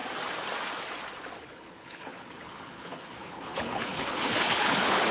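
Sea waves washing in, with wind, as a steady rush that swells louder over the last couple of seconds.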